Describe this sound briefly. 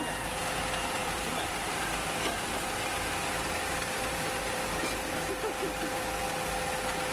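Concrete pump and mixer truck running while concrete is pumped through the boom: steady engine rumble with a constant whine.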